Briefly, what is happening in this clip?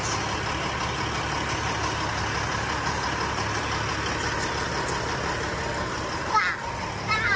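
Semi truck's diesel engine idling steadily, a low even rumble.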